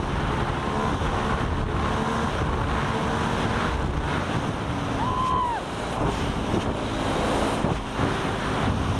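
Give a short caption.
Quad bike (ATV) engine running at road speed, its pitch rising and falling as it revs up and shifts, with wind noise buffeting the helmet-mounted camera.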